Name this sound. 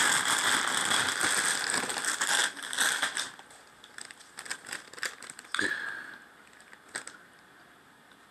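plastic bag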